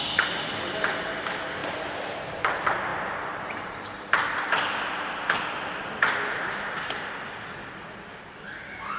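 Table tennis ball clicking off bats, the table and the floor: single sharp knocks at irregular gaps, each followed by a short echo in a large hall.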